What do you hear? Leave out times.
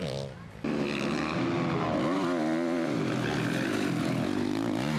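Motocross dirt bike engines revving hard, the pitch climbing and dropping again and again as the throttle is opened and closed, with abrupt breaks between passes.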